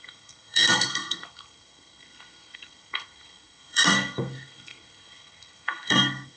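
Metal spoon and fork clinking against a white dinner plate while eating. Four sharp clinks with a brief ring: about half a second in, about three and a half seconds in, and two close together near the end.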